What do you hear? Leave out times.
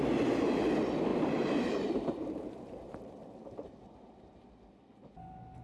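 Diesel railcar train passing close by.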